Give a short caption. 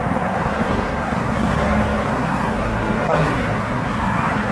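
Tow vehicle's engine running steadily at low speed as it pulls a boat trailer slowly forward.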